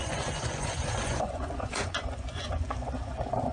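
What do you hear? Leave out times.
Pork offal braising in a brown-sugar caramel sauce, bubbling and sizzling in the pot.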